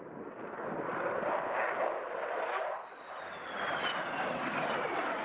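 Avro Vulcan's four Rolls-Royce Olympus turbojets roaring in a low flypast, the roar swelling and fading. From about halfway a high whine over the roar falls steadily in pitch as the bomber passes.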